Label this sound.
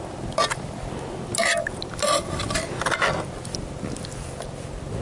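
spoon and pot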